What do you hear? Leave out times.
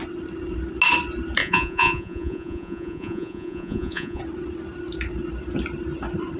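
Sharp, briefly ringing clinks of dishware as biryani is eaten by hand from a ceramic plate.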